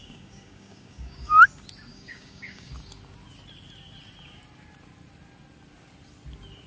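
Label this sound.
bird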